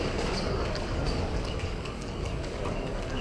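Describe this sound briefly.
Sounds of an amateur boxing bout in a hall: the boxers' feet stepping and shuffling on the ring canvas with occasional knocks of gloves landing, over voices calling out in the hall.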